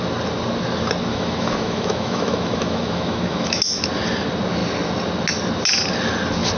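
Small metallic clicks and clinks as the round back cover plate of a Singer Model 66 sewing machine is taken off its arm and handled: a loud double click about three and a half seconds in and another sharp click about five and a half seconds in, over a steady background hum.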